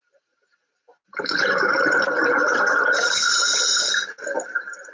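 Scuba diver's regulator exhaust, a rush of bubbles gurgling underwater that starts about a second in, lasts about three seconds and fades away.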